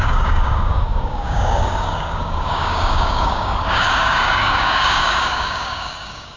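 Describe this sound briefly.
Airy, breath-like whooshing noise that swells and ebbs.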